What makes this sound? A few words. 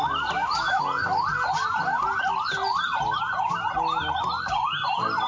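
siren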